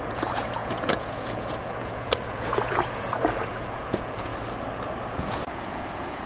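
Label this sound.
river water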